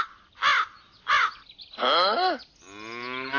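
Crow cawing: three short caws about half a second apart, then a longer falling call. A cow then gives one long moo, starting about two and a half seconds in.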